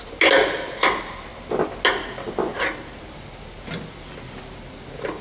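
Sharp metal clicks and taps from a screwdriver working at a bonnet gas strut's end fitting and retaining clip. Three loud clicks come in the first two seconds, followed by a few lighter ticks.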